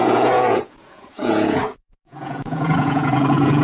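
Bear growling: two short growls in the first two seconds, then a longer, lower growl.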